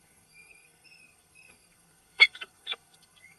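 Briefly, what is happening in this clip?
Young peregrine falcon chicks cheeping faintly in a run of thin, high, short calls while being fed.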